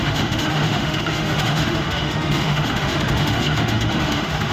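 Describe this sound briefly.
Half-bag concrete mixer driven by a 2 hp electric motor, running steadily, its drum turning with wet concrete inside as it tips the mix out.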